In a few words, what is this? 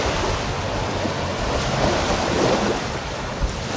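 ocean waves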